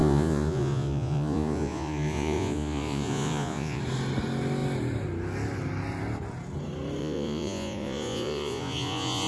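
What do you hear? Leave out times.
Off-road race car engines running hard around a dirt track, several at once. Their pitch rises and falls again and again as the drivers accelerate and lift off through the corners and jumps.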